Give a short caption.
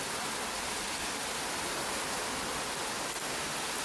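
Heavy rain falling in large drops, a steady even hiss.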